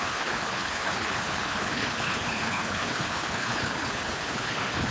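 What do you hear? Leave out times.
Heavy rain pouring down in a steady, unbroken rush.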